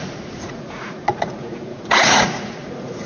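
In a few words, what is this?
power drill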